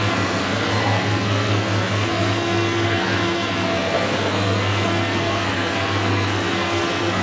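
Steady mechanical hum with a hiss, strongest in a low drone, holding even throughout.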